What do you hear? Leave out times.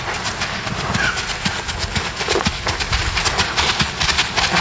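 Hoofbeats of a ridden horse moving over a sand arena, a steady run of soft thuds that grows louder as the horse comes close.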